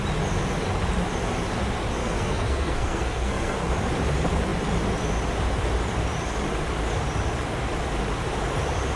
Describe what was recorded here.
Bernardinai garden, standing at river...